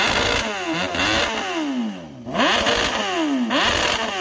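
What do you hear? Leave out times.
BMW S1000RR inline-four superbike engine revved over and over while the bike stands still.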